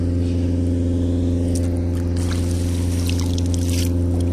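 A small boat engine running at a steady, even pitch, with scattered light water splashes and drips from about two seconds in.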